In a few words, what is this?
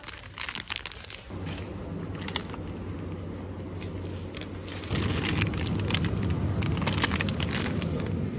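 plastic packaging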